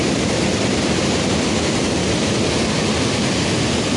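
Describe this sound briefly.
Steady rushing of a waterfall and fast-flowing river water, an even unbroken hiss.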